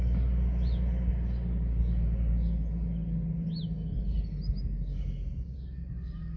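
Outdoor ambience: small birds give short chirps and brief trills now and then over a steady low rumble.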